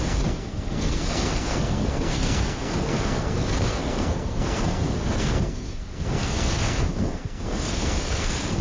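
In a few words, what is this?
brush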